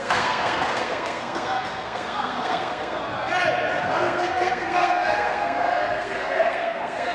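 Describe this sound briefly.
Hockey pucks and sticks knocking against the rink boards and glass, echoing in a large ice arena.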